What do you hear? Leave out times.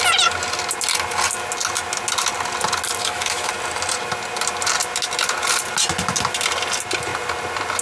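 Screwdriver backing out the screws of a Kenmore Elite dishwasher's door panel: a run of small metallic clicks, rattles and scrapes from the screws, the tool and the sheet-metal door. There are a few short squeaks.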